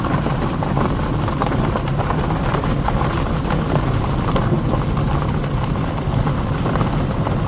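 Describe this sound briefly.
Land Rover Defender driving on a gravel forest track: a steady engine drone, with tyres crunching over gravel and small knocks and clicks.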